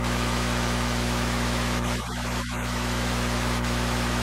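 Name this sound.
static hum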